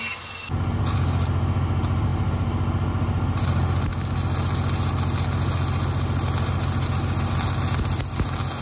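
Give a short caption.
Stick welding arc crackling steadily along a steel seam, over the steady hum of an engine-driven welding machine.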